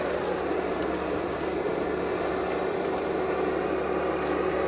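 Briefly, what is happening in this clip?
Timberpro 840B forwarder's diesel engine running steadily.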